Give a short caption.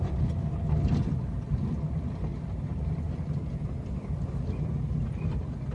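Steady rumble of a road vehicle travelling along a rough road, heard from on board.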